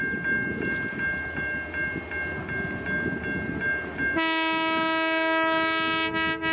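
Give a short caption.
Level-crossing bell ringing over the approaching rumble of a train.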